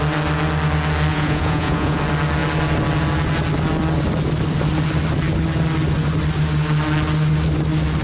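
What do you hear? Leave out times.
FPV quadcopter's motors and propellers humming steadily while it hovers, the pitch wavering slightly with small throttle changes.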